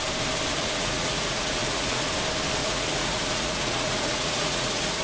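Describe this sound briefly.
Sunflower seed hulling machinery running: a loud, steady, even noise of the machine and the moving seeds, with a constant mid-pitched hum throughout.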